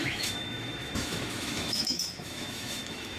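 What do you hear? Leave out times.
Funicular car's door warning signal: a quick run of about five high beeps.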